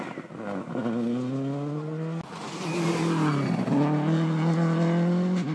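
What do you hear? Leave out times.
Rally car engines at full throttle passing close by, revving up and dropping in pitch with each gear change, loud.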